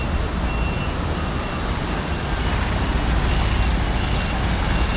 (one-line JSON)
{"title": "Zuoying - Level crossing", "date": "2012-03-03 15:29:00", "description": "Warning tone, Train traveling through, Traffic Noise, Rode NT4+Zoom H4n", "latitude": "22.68", "longitude": "120.30", "altitude": "7", "timezone": "Asia/Taipei"}